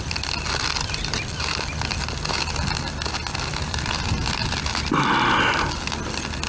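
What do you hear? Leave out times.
An adjustable wrench turning a nut on a bolt through a timber rail post, with irregular small metal clicks and scraping as the wrench is worked round.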